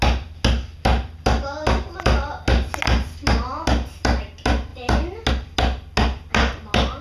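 A steady run of heavy thumps, about two and a half a second, that stops about a second before the end.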